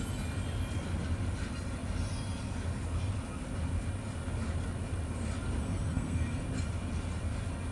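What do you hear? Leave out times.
Covered hopper cars of a freight train rolling past: a steady low rumble and rattle of steel wheels on the rails, broken by several bursts of high-pitched wheel squeal.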